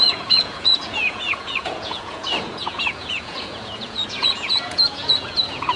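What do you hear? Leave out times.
A group of ducklings peeping without pause.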